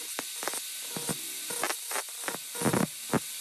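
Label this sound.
angle grinder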